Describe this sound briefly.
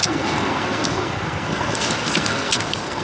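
Small twig-and-grass fire in a stone hearth crackling, with sharp irregular pops.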